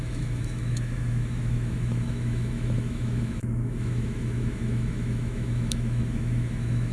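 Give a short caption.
A steady low mechanical hum, with three short sharp clicks spread across it.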